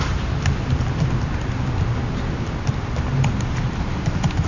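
Computer keyboard typing: irregular key clicks over a steady background hiss.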